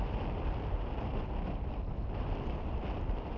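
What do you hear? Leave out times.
Steady rush of wind buffeting the microphone, with choppy sea water washing against the kayak.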